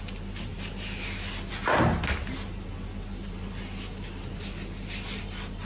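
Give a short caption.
Chef's knife striking a wooden cutting board as it finishes each downward slice through watermelon rind.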